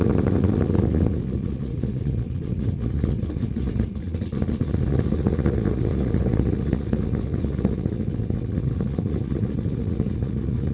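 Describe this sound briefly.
2018 GMC 1500's 6.2-litre V8 cold-starting through a full aluminum exhaust.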